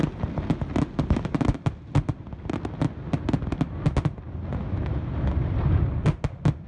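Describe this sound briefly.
Fireworks display.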